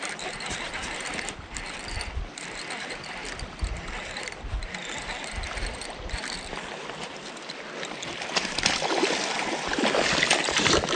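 Creek water running steadily in swift current. Over the last few seconds there is louder, busier splashing as a hooked smallmouth bass thrashes at the surface while it is pulled into the shallows.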